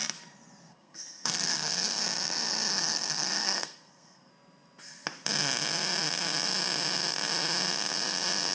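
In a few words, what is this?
MIG welder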